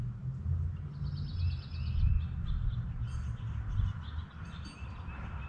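Songbirds chirping, with a quick trill about half a second in and more chirps later, over a low, uneven rumble.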